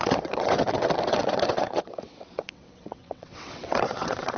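Stiff plastic bait bag crinkling as it is handled and opened, with a hand rummaging inside it: about two seconds of rustling, a few small clicks, then more rustling near the end.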